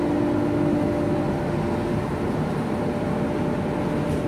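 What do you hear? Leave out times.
Automatic twist brush machine running.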